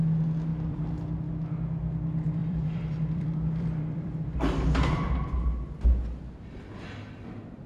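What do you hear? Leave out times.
Old birdcage Otis elevator.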